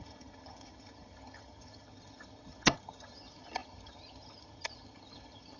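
Belgian Warmblood horse cantering on a sand arena: soft hoofbeats and a few sharp clicks, one much louder about two and a half seconds in.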